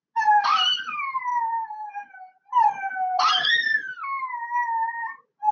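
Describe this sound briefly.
A dog howling: a run of about six drawn-out calls, each one sliding down in pitch, with short pauses between them.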